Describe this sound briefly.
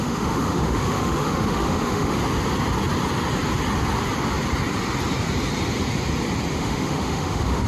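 Ocean surf: waves breaking and washing in.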